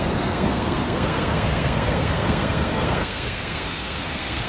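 Steady rush of a waterfall's falling water. About three seconds in it changes abruptly to a brighter, hissier rush.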